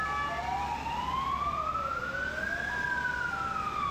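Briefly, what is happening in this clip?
Several fire engine sirens sounding at once.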